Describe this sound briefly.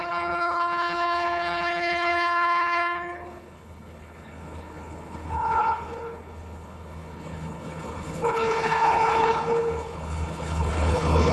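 Indian Railways locomotive horn.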